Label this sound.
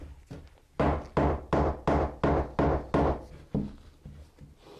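pounding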